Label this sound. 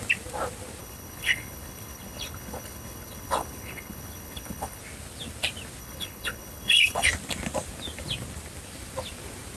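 chicken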